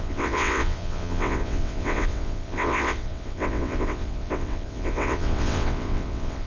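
Kaigelu 356 fountain pen nib scratching across notebook paper in a run of short, irregular pen strokes as a name is written out in cursive.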